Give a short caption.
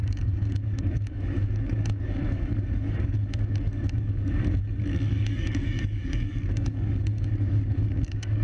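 Steady wind rush and road rumble on the camera microphone of a racing bicycle ridden at speed, with scattered small clicks.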